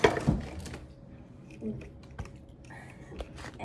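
Handling noise from a phone being moved about and bumped against clothing: a run of clicks, knocks and rubbing, loudest in the first second and then sparse. A brief steady pitched tone comes near the end.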